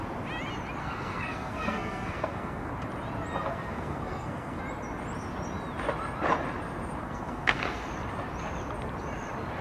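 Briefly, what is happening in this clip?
Outdoor city waterfront ambience: a steady low rumble of distant traffic.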